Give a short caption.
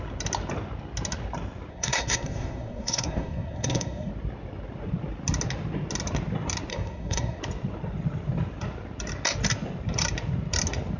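Olympus Pen EE-3 half-frame camera being loaded with 35 mm film and closed up: many scattered small clicks and ratchet-like ticks of metal and plastic parts.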